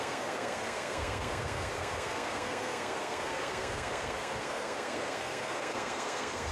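Steady rush of water, with wind buffeting the microphone in irregular gusts.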